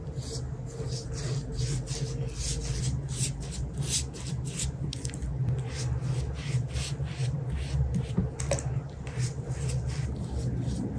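Pastry brush swishing melted butter across a thin rolled-out sheet of dough, in quick repeated strokes about two to three a second, with dips into a glass bowl of melted butter.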